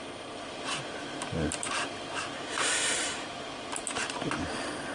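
Scattered light clicks and taps from a computer keyboard, coming singly and in quick pairs, with a short breathy hiss about three seconds in.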